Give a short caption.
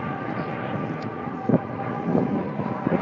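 Lockheed Martin F-22 Raptor fighter's twin Pratt & Whitney F119 turbofans passing overhead.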